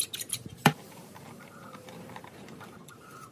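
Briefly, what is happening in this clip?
Hand screwdriver turning small screws into a metal piano hinge on a pine board: faint scratchy ticks and rubbing of the screws biting into the wood.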